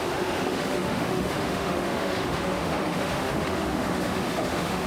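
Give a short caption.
Theme-park train running on its track, heard from an open-sided passenger carriage: a steady rumble of wheels on the rails with light clatter.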